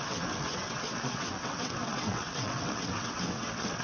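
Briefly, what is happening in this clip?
Hand saw cutting through a partition panel with back-and-forth strokes, a steady scratchy sawing noise.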